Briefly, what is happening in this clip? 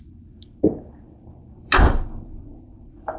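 A handful of knocks and thuds from kitchen things being handled.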